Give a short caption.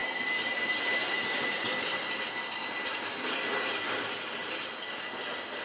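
Streetcar or light-rail train running on steel rails.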